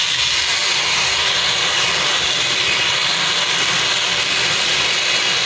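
Leftover-rice and gram-flour batter sizzling steadily in hot oil on a tawa as it is spooned on and spread. The sizzle starts just as the batter hits the pan and holds even throughout.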